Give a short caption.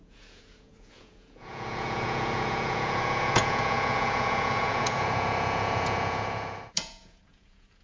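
Mechanic's tools working on a car's brake caliper bolts: a few sharp metal clanks.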